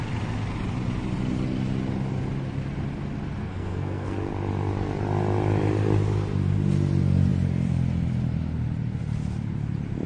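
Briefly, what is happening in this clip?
Street traffic passing close by.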